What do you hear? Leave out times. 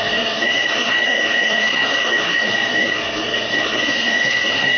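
A Long Island Rail Road M7 electric multiple-unit train pulling into the station.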